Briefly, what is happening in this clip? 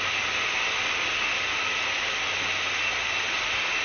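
Handheld hair dryer blowing steadily: a constant airy hiss with a thin high whine, drying wet hair.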